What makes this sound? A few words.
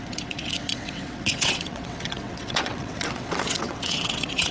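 plastic wrapping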